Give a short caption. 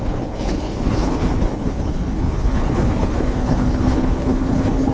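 Bajaj Pulsar 200's single-cylinder engine pulling hard at highway speed, its note climbing slowly as the bike accelerates. Heavy wind rush over the microphone.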